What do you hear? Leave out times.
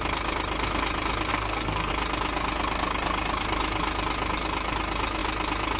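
CNHTC HOWO 371 truck's diesel engine idling steadily with a knock, which the owner puts down to fuel knocking.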